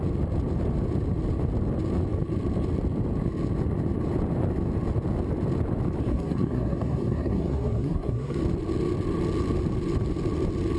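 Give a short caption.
Steady rush of wind buffeting a bicycle-mounted camera's microphone while riding, mixed with the hum of tyres rolling on asphalt.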